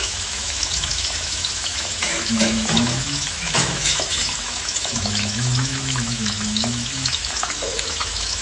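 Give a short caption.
Boneless fish fillets frying in oil in an aluminium pot: a steady sizzle with scattered small pops.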